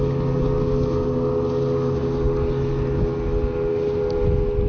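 Steady drone of a motorboat engine running at a constant speed, holding several even tones, with the deepest tone dropping out about three seconds in. Low wind rumble on the microphone underneath.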